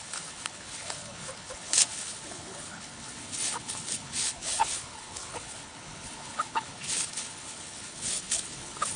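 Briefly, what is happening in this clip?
Hens clucking softly with short scattered calls while they forage. Sharp clicks and rustles come through at intervals as they peck in the dry grass.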